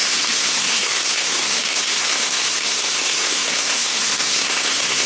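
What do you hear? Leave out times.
Thin streams and drops of spring water falling from a moss-covered travertine overhang and spattering on the rock below: a steady hiss like rain.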